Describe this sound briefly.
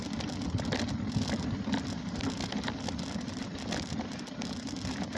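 Mountain bike ridden over a rough, stony dirt trail.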